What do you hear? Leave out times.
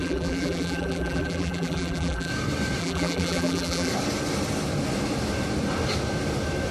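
Autorack freight cars rolling past close by: a steady rumble and clatter of steel wheels on the rails, with a thin steady high squeal running through it.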